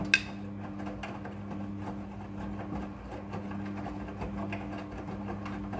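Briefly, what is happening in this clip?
Midea front-loading washing machine running its wash cycle: a steady motor hum as the drum turns and tumbles wet clothes.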